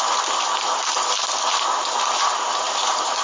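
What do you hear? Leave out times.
White cardstock paper parts being folded, pressed together and handled: a busy, irregular crisp rustling and crackling of the card, with light ticks and taps.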